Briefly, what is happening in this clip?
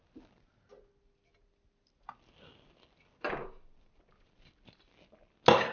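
A man drinking from a can of fizzy drink taken from the fridge: several short, breathy bursts with a few small clicks.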